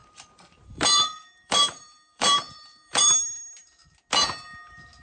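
Five revolver shots at steel plate targets, each followed at once by the ring of the struck plate. The first four come about two-thirds of a second apart, with a longer pause before the fifth; all five are hits, a clean string.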